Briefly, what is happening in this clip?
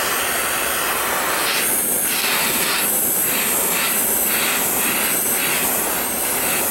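Handheld propane torch hissing steadily.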